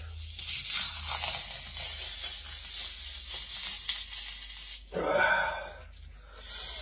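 Dogfish skin tearing away from the flesh as it is peeled back by hand: a long ripping hiss for about five seconds, a short louder sound about four and a half seconds in, then a second, briefer tear.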